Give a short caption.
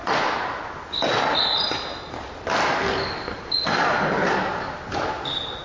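Badminton rally.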